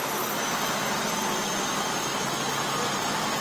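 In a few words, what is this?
engine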